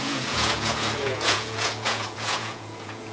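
A steady low electrical hum, with faint voices in the background and light rustling and clicks of handling.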